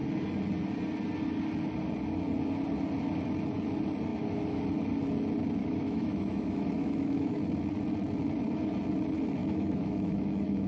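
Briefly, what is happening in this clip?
Electric guitar sound transformed through a double set of effects pedals into a dense, steady, noisy drone centred low in pitch, holding without breaks.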